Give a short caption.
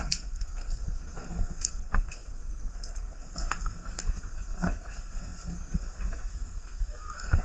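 Underwater sound picked up by the camera: muffled water noise with many small crackling clicks.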